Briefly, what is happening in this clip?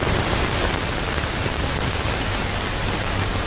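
Old-film soundtrack noise: a steady hiss over a low hum.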